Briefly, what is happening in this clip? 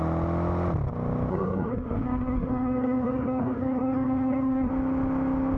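Maserati GranTurismo's 4.2-litre V8 heard at the tailpipe through a SuperSprint exhaust while driving. The engine note falls as the car slows.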